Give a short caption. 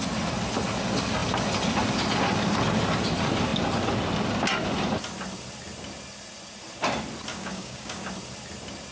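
Narrow-gauge steam locomotive built by Hartmann in 1919 drawing its wooden carriages in slowly, with steam hissing and wheels clicking on the rails.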